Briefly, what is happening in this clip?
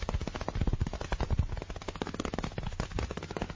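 Very fast fingertip and fingernail tapping on a small dark handheld object held close to the microphone: a dense, continuous rattle of taps with a low handling rumble underneath.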